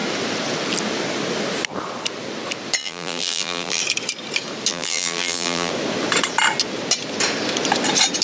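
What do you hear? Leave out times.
Scattered clinks and knocks of a metal camp pot and cooking gear being handled as eggplant pieces go into the pot and the solid-fuel stove is set up, over a steady background hiss.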